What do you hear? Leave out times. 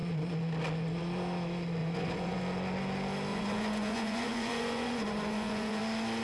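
Onboard engine sound of a Formula Renault 2.0 single-seater, a 2.0-litre four-cylinder, running hard at a steady high pitch.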